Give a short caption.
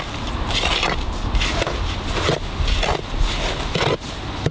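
Shovel blade scraping and chopping through a wet sand-and-cement mortar mix in a plastic barrel, in repeated irregular strokes.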